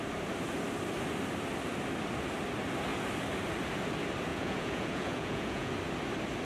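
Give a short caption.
Ocean surf from large swell breaking, a steady, even rushing noise with no separate crashes standing out.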